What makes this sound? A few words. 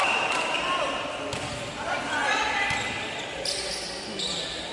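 shoe squeaks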